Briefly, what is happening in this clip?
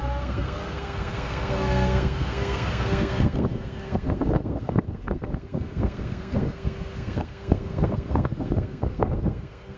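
Cat 226B skid steer's diesel engine running under load while it drives and works its loader arms, with a steady whine.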